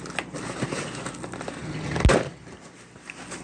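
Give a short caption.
A cardboard shipping box being opened by hand.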